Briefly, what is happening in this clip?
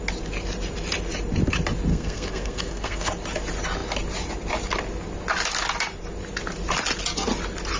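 Small cardboard box being opened and handled by hand: irregular cardboard scraping, crinkling and small knocks.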